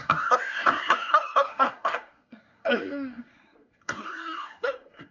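Hard, high-pitched laughter in quick pulses for about two seconds, then two shorter high cries, the second rising and falling in pitch.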